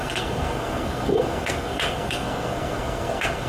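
Fists smacking into open palms while counting off rock paper scissors: about seven sharp slaps in quick groups of two, three and two.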